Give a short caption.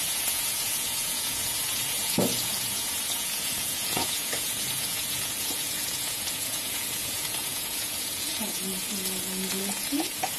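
Sliced onions and dried red chillies frying in a nonstick pan, a steady sizzle.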